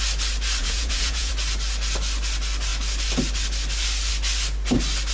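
Pad of folded kitchen paper soaked in wood dye rubbed back and forth over wood veneer: a steady swishing rub in quick repeated strokes.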